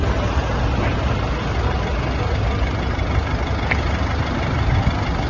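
Minibus engine idling: a steady low rumble, with a single short click about four seconds in.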